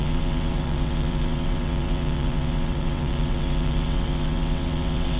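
Steady electrical mains hum at an unchanging level, with no switch click standing out above it.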